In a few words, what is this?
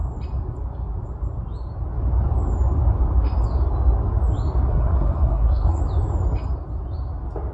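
bird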